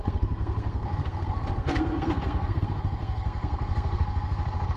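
Royal Enfield Himalayan's single-cylinder engine running steadily at low revs, its firing pulses thumping evenly. A single sharp knock sounds about two seconds in.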